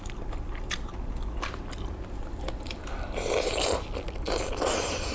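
Chewing and crunching of crispy fried food, with louder crisp crunches about three and a half and five seconds in.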